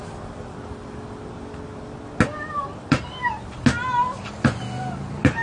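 Basketball bouncing on a concrete driveway, sharp bounces about once every three-quarters of a second starting about two and a half seconds in. Between the bounces a child makes high, wavering meows, imitating a cat.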